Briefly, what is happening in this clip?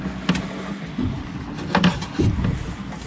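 Knife chopping tomatoes into large pieces.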